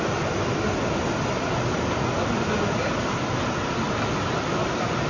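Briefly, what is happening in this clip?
Mountain waterfall rushing steadily into its plunge pool.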